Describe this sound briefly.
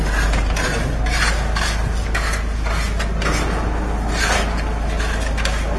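Small steel trowel scraping and pressing repair mortar into a honeycomb void in concrete, in many short, irregular scraping strokes, over a steady low hum.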